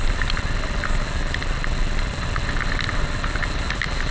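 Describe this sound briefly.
Raindrops ticking irregularly on the camera over the steady low rumble of a ride along a rain-soaked street.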